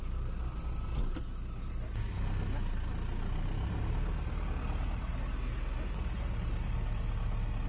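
New Holland tractor's diesel engine running steadily under way, its low hum filling the background. A single knock comes about a second in.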